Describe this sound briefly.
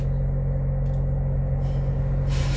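Cabin sound of a Blue Bird electric school bus pulling away and accelerating gently: a steady low electric-drive hum.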